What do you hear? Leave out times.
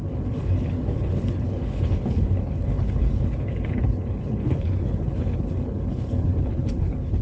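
Steady low road and engine noise inside a moving car's cabin.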